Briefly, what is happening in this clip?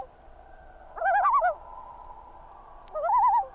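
Common loon calling.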